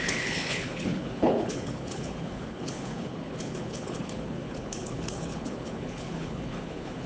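Grooming scissors snipping a Bichon Frise's muzzle hair: many faint, quick metallic snips. A faint steady high hum stops about half a second in, and there is one short soft thump about one and a half seconds in.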